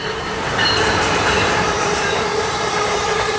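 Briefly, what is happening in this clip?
Amtrak ACS-64 electric locomotive sounding its horn as it approaches and passes.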